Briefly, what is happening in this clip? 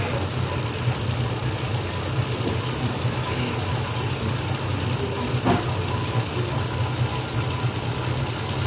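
Homemade pulse motor built from a microwave oven transformer running steadily: its magnet rotor spins while the coil is switched, giving a fast, even clicking over a low hum.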